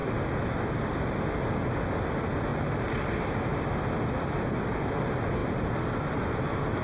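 Steady, even background hiss of the hall's room tone, with no ball strikes.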